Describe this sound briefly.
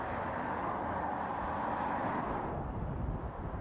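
Road traffic of lorries and cars passing close by on a motorway. The tyre and engine noise swells and eases as each group of trucks goes past.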